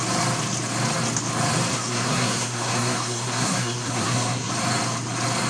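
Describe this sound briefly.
Atlas horizontal milling machine cutting a slot in a stainless steel piston valve as the knee is fed up by hand.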